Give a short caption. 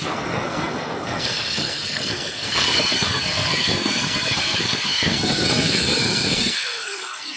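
Electric angle grinder running with its disc grinding a small metal tube, throwing sparks.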